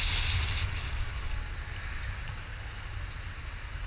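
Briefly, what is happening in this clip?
Wind rushing over the microphone of a moving motorbike, with the engine rumbling low underneath.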